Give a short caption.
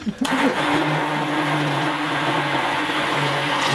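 Hand-held immersion (stick) blender running steadily, blending sauce in a jug, with a constant motor hum.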